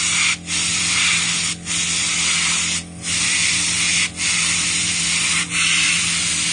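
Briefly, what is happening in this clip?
Cloth-wrapped hand pad rubbed hard over carved wood, polishing the finish.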